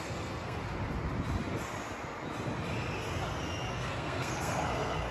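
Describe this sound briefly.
A Tokyo Metro Ginza Line 1000-series subway train arriving at an underground platform: the rumble of wheels and traction motors grows steadily louder as it pulls in, with a high whine as it brakes.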